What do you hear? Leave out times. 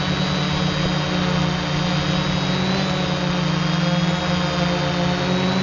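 A drone's electric motors and propellers running with a steady whine, heard close up from the camera on board.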